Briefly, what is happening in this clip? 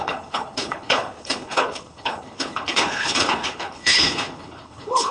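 Breaker bar and socket straining on a tight lug nut: a run of metallic clicks and rattles.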